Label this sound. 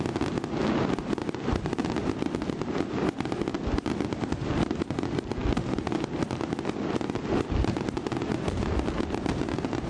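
fireworks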